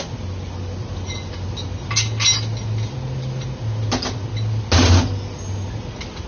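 Steel automatic-transmission parts, a clutch drum and clutch plates, clinking and knocking as they are handled and set down on a metal workbench. There are several separate clinks, with the loudest, a short double knock, about four and a half seconds in.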